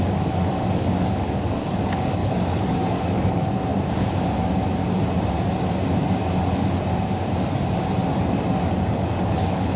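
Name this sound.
machine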